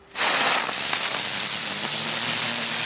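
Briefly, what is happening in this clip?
Ground spinner fireworks spraying sparks on paving.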